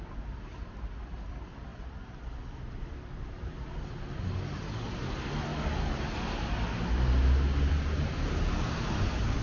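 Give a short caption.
Street traffic on a wet road: cars passing with tyres hissing on the wet asphalt.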